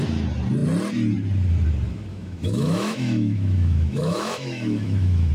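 Car engine being revved in short blips, about three times, each rev rising quickly and dropping back to idle.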